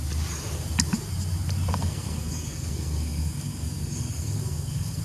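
Outdoor ambience: a steady low rumble with short high chirps repeating every couple of seconds. A few sharp clicks come between a half and one and a half seconds in.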